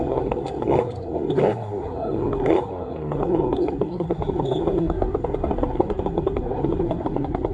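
80cc two-stroke racing scooter engine heard from on board, dropping in revs with three quick throttle blips about a half, one and a half and two and a half seconds in. It then settles into a steady, rapidly pulsing lower running speed as the scooter rolls to a stop.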